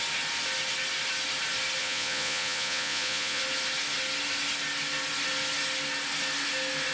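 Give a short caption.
Union Pacific 3985 Challenger steam locomotive hissing steam steadily and loudly, with a steady whine underneath and no exhaust beats.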